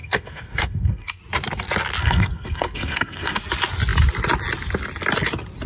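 Irregular clicks, taps and light knocks of parts and hand tools being handled, with no steady mechanical sound.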